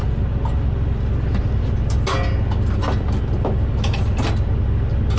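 A few scattered clicks and clanks of hand tools being handled, the loudest about two seconds in, over a steady low hum.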